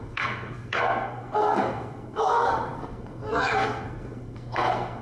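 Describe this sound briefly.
A staged weapon fight.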